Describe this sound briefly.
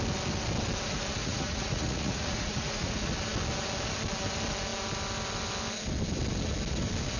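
An octocopter's electric motors and propellers whirring steadily.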